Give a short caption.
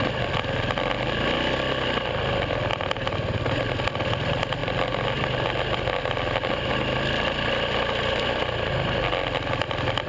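Supermoto motorcycle engine running steadily under way, a loud, even drone without clear revving.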